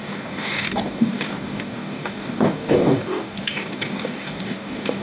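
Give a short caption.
A cat biting and chewing a crunchy treat held out by hand: faint, irregular crunching clicks.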